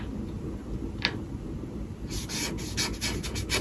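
A pen signing an autograph, faint: a couple of short scratches, then from about two seconds in a quick run of scratchy strokes as the signature is written.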